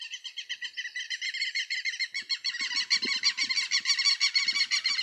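Southern lapwings (tetéus) calling in a continuous chorus of rapid, high, repeated notes, growing louder about halfway through. Low thuds are scattered through the second half.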